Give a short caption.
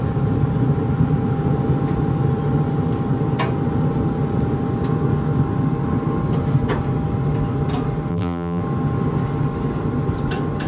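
Pit Boss Titan pellet grill running with its lid open: a steady fan hum with a faint whine. A few light clicks come as meat and gloved hands touch the metal grates.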